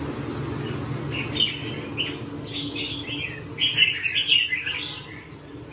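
Caged red-whiskered bulbuls singing: bursts of quick, chirpy phrases beginning about a second in, loudest around three and a half seconds in, then tailing off.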